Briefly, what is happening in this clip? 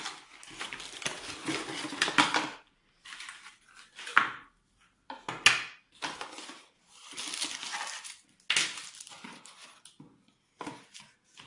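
Unboxing noise from a cardboard box and plastic-bagged parts: irregular rustling and crinkling of plastic wrap and cardboard, with short knocks as pieces are set down on a wooden table.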